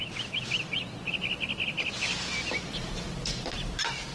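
Bird chirping in a quick run of short, high notes, followed by a few sharp clicks, the loudest about four seconds in.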